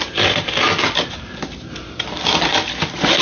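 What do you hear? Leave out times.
Packaging on a new e-bike being handled and pulled off by hand: irregular crinkling and rustling.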